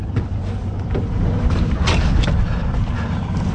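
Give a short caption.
Boat motor running low and steady.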